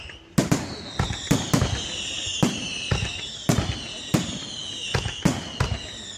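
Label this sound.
fireworks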